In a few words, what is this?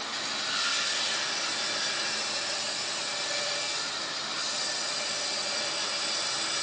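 bandsaw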